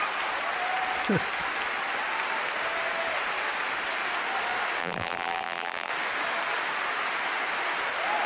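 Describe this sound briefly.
Concert audience applauding steadily, with a few brief voices rising over the clapping.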